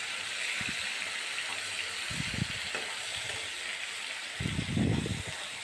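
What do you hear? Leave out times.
Wet green masala paste sizzling steadily in hot oil with cumin seeds in a non-stick pan, cooking off its water.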